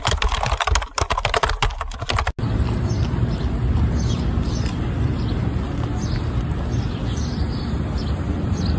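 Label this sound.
sound effect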